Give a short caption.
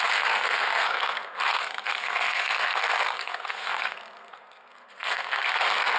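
Plastic courier mailer bag crinkling as gloved hands handle it and turn it over.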